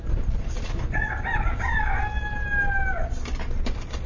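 A rooster crowing once: a few short notes, then a long held note that falls away, about two seconds in all. A few soft clicks follow near the end.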